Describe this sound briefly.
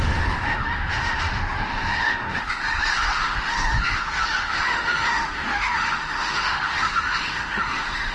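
A large flock of snow geese calling overhead: a continuous clamour of many overlapping honks and yelps.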